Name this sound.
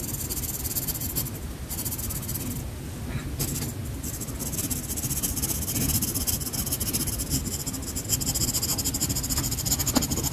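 pencil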